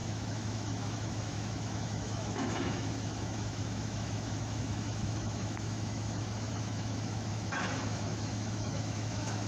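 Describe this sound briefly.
Steady low drone of heavy diesel machinery during ferry loading.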